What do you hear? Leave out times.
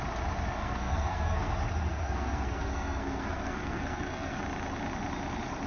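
Semi truck's diesel engine idling steadily as a low rumble, heard from inside the cab.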